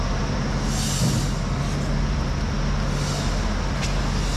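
Steady low mechanical rumble, with rushes of hiss about a second in and again near three seconds, and a short sharp knock near the end.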